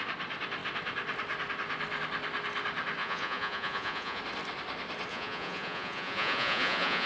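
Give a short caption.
Steam locomotive and its train approaching on the main line, the rail and engine noise growing steadily louder.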